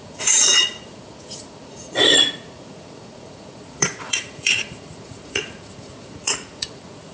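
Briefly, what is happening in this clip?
Flour sifted through a metal sieve into a plastic bowl: scattered knocks and clinks as the sieve is handled and tapped.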